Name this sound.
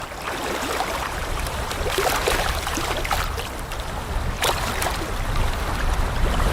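aquarium water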